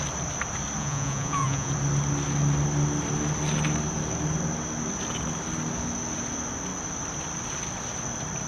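Insects droning in the forest, one steady high-pitched note held without a break. A low hum runs underneath for the first half and fades out about halfway through.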